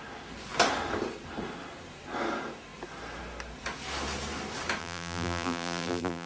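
A man breathing heavily in short, irregular breaths and sniffs, the sharpest intake about a second in.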